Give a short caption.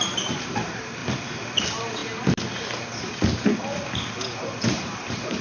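Training longswords clashing in a sparring bout: several sharp strikes with a brief high metallic ring.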